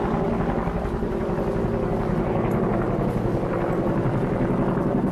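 Dog stroller's wheels rolling over a rough dirt trail: a steady, loud rumble with a fast rattle.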